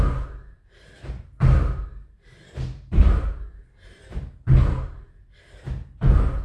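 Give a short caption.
Jumping squats in trainers on an exercise mat over a wooden floor.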